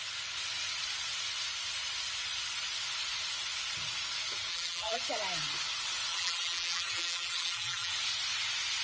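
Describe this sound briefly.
Chicken pieces sizzling steadily in hot oil in a pan over a high flame, stirred with a spoon as they sear and give off their water.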